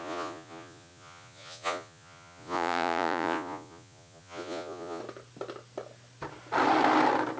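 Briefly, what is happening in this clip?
Paintballs poured into a ViewLoader Evlution 4 egg-style hopper in three rushes, each a rattle of balls tumbling into the plastic shell.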